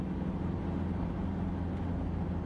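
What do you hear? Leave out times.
Camper van driving at road speed, heard from inside the cab: a steady drone of engine hum and tyre noise.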